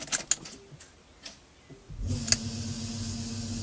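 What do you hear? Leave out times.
A few clicks from the ignition key and relays.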